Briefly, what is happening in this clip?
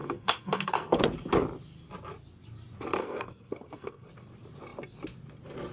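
Handling noise close to the microphone: a scattering of knocks, taps and scrapes as folded paper toy pieces are moved and set down on a table.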